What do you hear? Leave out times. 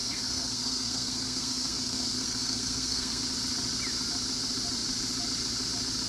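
Steady hum of an idling vehicle engine under a constant high-pitched drone.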